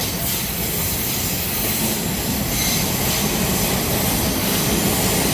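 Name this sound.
train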